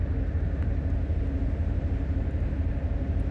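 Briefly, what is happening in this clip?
A cruise ship under way: a steady low rumble with a constant droning hum, unchanging throughout.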